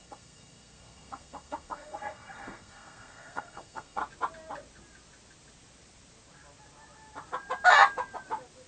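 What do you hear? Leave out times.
Chickens clucking in a pen: scattered short clucks and calls in runs.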